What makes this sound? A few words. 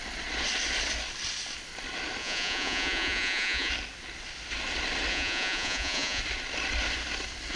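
snow sliding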